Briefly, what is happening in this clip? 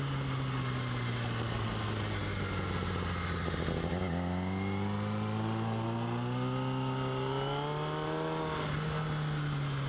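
Yamaha YZF-R6S sport bike's inline-four engine running under way. Its speed drops and climbs in slow waves, several times.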